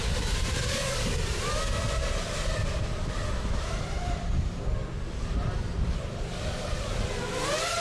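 Racing quadcopters' electric motors whining, the pitch wavering up and down with the throttle. About eight seconds in, one drone passes close by, louder, its whine rising and then falling.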